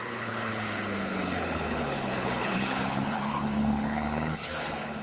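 Small hatchback rally car driving past at speed on a tarmac stage, its engine at high revs. The engine note dips, then climbs again after the middle, and eases off near the end as the car moves away.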